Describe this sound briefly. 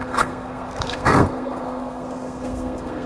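Scattered scrapes and clicks of needle-nose pliers prying rusted sheet metal out of a rear-window channel.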